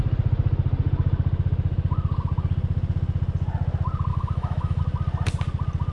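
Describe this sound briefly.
Motorcycle engine running steadily at low revs, an even fast low pulsing. Short high chirps come in now and then.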